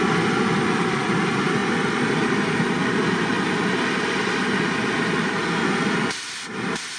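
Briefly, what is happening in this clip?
Oxy-acetylene cutting torch flame hissing steadily, the oxygen pressure set far too high.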